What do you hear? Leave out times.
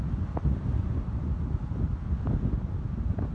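Wind buffeting the microphone of a camera riding in a moving car, with the car's road noise underneath.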